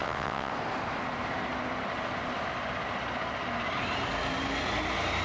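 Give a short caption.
Diesel engine of a Pierce tiller ladder fire truck running as it pulls out of the station and drives off.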